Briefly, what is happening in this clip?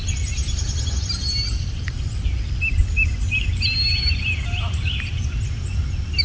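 Wild birds calling across a lake: many short, repeated chirps and quick trills from several birds, over a steady low rumble.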